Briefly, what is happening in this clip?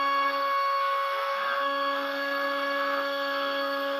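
CNC router spindle running steadily as its fine engraving bit cuts a logo into a metal sheet: a constant whine with the rough hiss of the cut.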